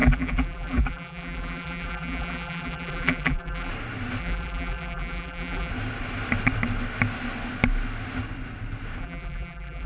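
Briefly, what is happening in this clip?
Sport motorcycle running through town traffic, heard from a camera on the bike, with wind noise.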